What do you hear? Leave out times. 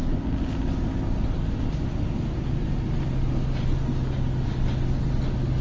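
Inside a LiAZ-5292.22 city bus on the move: a steady low engine hum under road and tyre noise, with a few clicks and rattles from the cabin.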